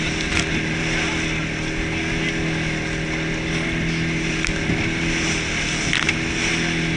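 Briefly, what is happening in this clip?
An open fishing boat's motor running steadily at speed while the hull slaps through choppy water.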